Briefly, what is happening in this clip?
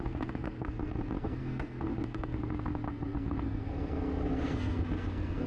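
A 2023 Yamaha R1's crossplane inline-four engine running under the rider.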